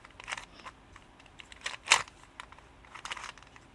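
Plastic clicks and clacks of a Ghost Cube, a 3x3 shape-mod puzzle cube, as its layers are turned by hand; the sharpest click comes about two seconds in.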